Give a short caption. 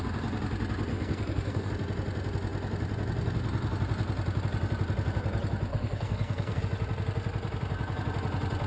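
2012 Yamaha YZF-R125's 125 cc single-cylinder four-stroke engine idling steadily, with an even low pulsing beat.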